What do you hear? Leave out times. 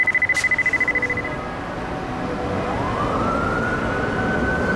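Police siren wailing.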